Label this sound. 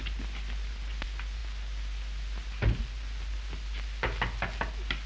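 door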